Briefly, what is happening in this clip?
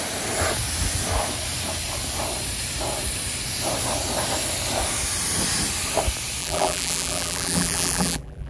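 Compressed-air gravity-feed spray gun hissing steadily as it sprays paint.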